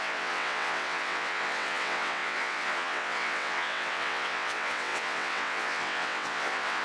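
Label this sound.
audience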